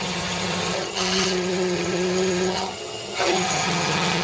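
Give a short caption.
Belt-drive IH RF-45-style CNC mill spinning a 5/8-inch two-flute end mill at about 6,000 rpm and high-speed face milling an aluminium plate at about 90 inches per minute.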